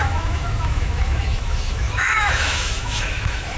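A bird calls faintly twice, about two seconds apart, each call a short falling cry, over a low steady background hum.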